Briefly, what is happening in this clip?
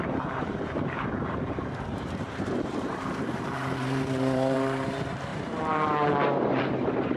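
Extra 330XS aerobatic plane's piston engine and propeller running through a display, the sound swelling and fading as it manoeuvres.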